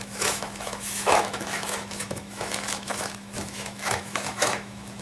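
Scissors cutting into a stiff cardboard shipping box: a run of irregular crunching snips and scrapes, roughly two a second.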